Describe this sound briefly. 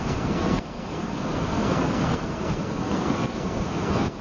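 Wind rushing and buffeting over the microphone of a Yamaha XSR700 motorcycle cruising at dual-carriageway speed, a steady loud rush that swells and dips, with road noise beneath.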